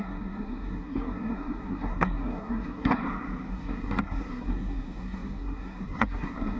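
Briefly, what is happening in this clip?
Trolleybus running under overhead wires, heard from the roof: a steady rumble of travel and wind on the microphone, with many sharp clicks and knocks as the trolley pole shoes slide along the wires and over their hangers.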